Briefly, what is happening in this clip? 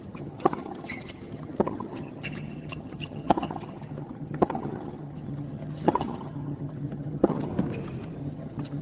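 Tennis rally.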